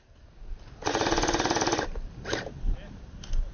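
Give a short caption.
M249 gel blaster firing on full auto.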